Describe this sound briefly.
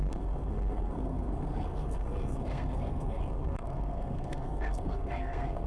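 Loud, steady low rumble of road and engine noise inside a moving car's cabin, with a voice talking over it through most of the stretch.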